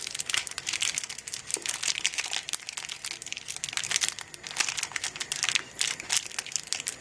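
Plastic candy wrappers crinkling and tearing as fizzy chewy candies are unwrapped by hand, a dense run of irregular crackles.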